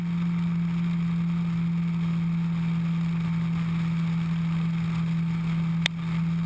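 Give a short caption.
Suzuki Hayabusa's inline-four engine running at a steady cruising pitch, with road and wind rush and scattered sharp clicks.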